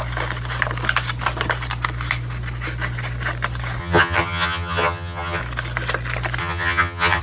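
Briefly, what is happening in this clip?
Sheets of white paper being handled and folded into an origami model: scattered rustling and crinkling with small sharp crackles, over a steady low hum.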